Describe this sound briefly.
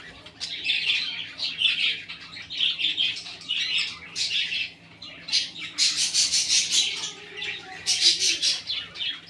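Budgerigars chirping and chattering in rapid, high-pitched bursts.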